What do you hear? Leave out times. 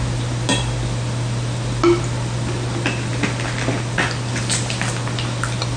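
Scattered small clicks and light knocks from a drink bottle and dinner plate being handled.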